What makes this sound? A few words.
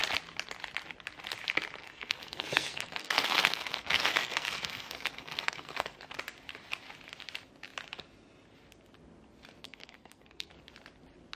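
plastic wrapper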